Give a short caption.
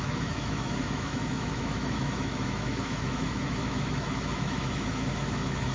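Crane truck's engine running steadily, powering the truck-mounted crane used to lift drywall bundles.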